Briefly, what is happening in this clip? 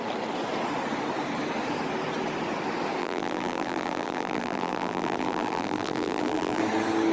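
Steady road traffic: cars passing on a multi-lane city street.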